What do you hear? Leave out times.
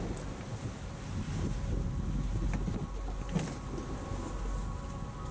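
Strong wind buffeting the microphone over the rush of rough sea against a sailing yacht's hull, a steady loud noise heavy in the low end.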